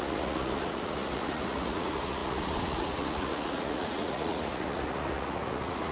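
Small waterfall cascading over a rock ledge into a pool: a steady rush of water, loud up close.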